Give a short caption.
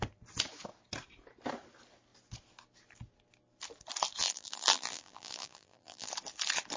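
Cardboard box of Upper Deck Ice hockey cards torn open and its shiny card packs ripped open and handled.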